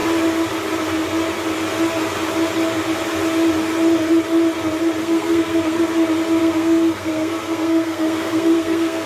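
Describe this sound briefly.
Countertop electric blender running steadily at one speed.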